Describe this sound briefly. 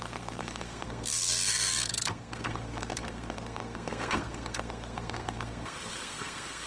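Clicks and knocks of metal parts being handled, as a bike rack on a trailer is unfolded and set.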